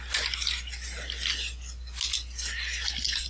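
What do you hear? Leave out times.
Computer keyboard typing: faint, irregular keystroke clicks.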